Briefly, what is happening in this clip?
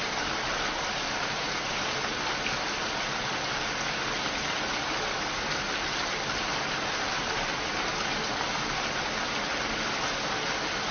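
Steady rain falling, an even continuous hiss with no separate drops or breaks standing out.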